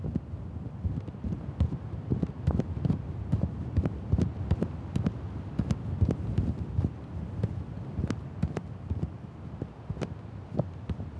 Sound effects > Other
A transat deskchair unnder the wind, close up on the fabric.